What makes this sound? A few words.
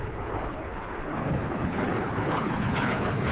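jet aircraft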